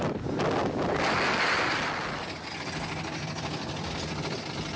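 A roller coaster train running at speed with wind rushing over the microphone. About two and a half seconds in it drops to a quieter, steady rattling rumble of the wheels on the track as the train slows.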